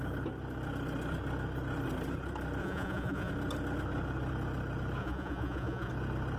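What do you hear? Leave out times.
2005 John Deere 410G backhoe's four-cylinder turbo diesel engine running steadily at idle, with a few light clicks.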